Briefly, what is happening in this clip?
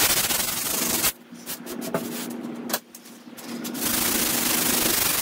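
Hand sanding of the bare wood top of a 1941 Lane cedar chest with a sanding pad: scratchy back-and-forth strokes in irregular runs with short pauses between, over a faint steady hum.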